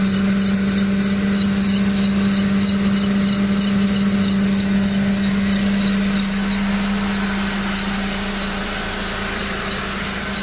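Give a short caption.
Mercedes-Benz M271 supercharged four-cylinder engine idling steadily with an even hum, running shortly after its first start on a newly fitted timing chain kit.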